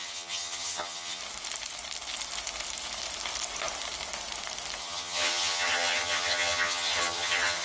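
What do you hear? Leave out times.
Batter-coated perilla leaf deep-frying in oil at about 180°C in a fryer's wire basket.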